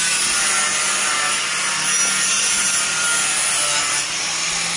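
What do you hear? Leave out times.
A workshop machine running steadily: a low motor hum under a continuous hissing rasp, like a power tool working.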